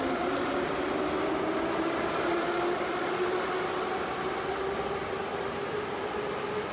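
Moscow Metro train running, a steady rumble of wheels with the whine of its traction motors rising slowly in pitch as it gathers speed.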